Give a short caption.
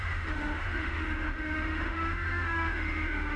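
BMW PR12 production racer's inline-four engine with a Remus full exhaust system, heard onboard at racing speed.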